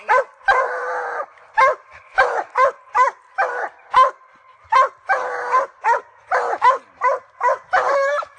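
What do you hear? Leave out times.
Several Treeing Walker coonhounds barking treed at the base of a tree.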